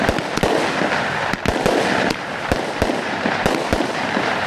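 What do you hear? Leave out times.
Broekhoff Tornado Superset consumer firework cakes firing continuously: a rapid, irregular string of sharp bangs over a steady hissing of burning stars.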